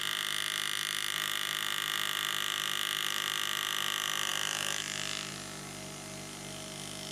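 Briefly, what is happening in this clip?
Air-powered hand-engraving graver buzzing steadily as its tip cuts into a silver coin.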